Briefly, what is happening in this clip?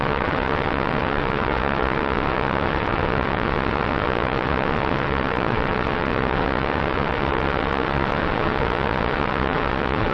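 Steady, loud rushing noise with a faint constant hum underneath, picked up by a camera riding on a radio-controlled plane in flight: airflow and motor noise. The level stays even throughout, without swells.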